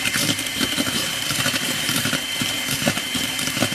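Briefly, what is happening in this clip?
A few light knocks.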